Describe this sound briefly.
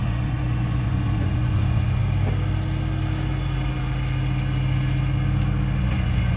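Lawn mower engine running steadily.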